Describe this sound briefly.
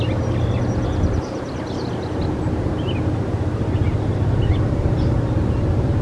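Wheeling & Lake Erie freight train's loaded hopper cars rolling past: a steady low rumble of wheels on rail. Faint bird chirps sound a few times over it.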